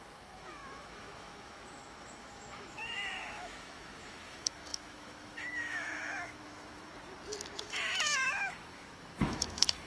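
A young tabby street cat meowing three times, a few seconds apart, the last call the loudest and most wavering. A few sharp clicks, and near the end a louder thump.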